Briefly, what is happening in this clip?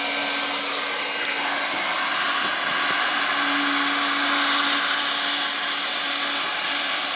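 Handheld hot-air plastic welding gun blowing steadily with a constant motor hum while it heats an HDPE liner patch for tack-welding.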